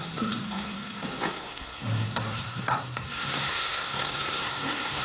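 Sliced mushrooms and red onions frying in olive oil in a non-stick pan, stirred with a wooden spatula: a sizzle that grows louder a little past halfway, with two light knocks of the spatula on the pan.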